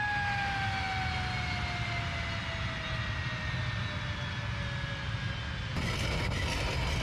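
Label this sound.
jet engine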